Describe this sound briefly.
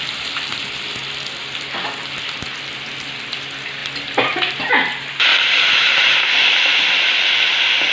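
Sliced onions and garlic frying in hot oil in a stainless steel pan, with a metal spatula clicking and scraping against the pan as they are stirred.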